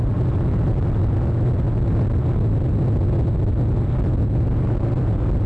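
Steady, loud, low rumble of wind buffeting an outdoor webcam microphone, mixed with the wash of a rough sea, with no distinct events.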